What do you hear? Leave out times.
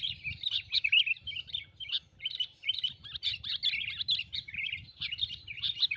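Sooty-headed bulbul (kutilang) chattering: a dense, unbroken run of quick, busy chirps with a few short pauses, the excited call used as a lure to draw in wild bulbuls.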